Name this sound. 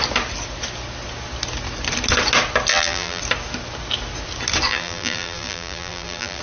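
scissors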